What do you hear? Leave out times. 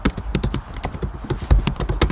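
Typing on a computer keyboard: quick, irregular key clicks.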